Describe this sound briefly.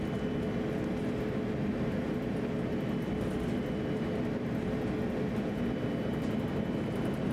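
Airbus A350-900 cabin noise while taxiing: the Rolls-Royce Trent XWB engines at low taxi thrust and the cabin air give a steady hum with a couple of held low tones.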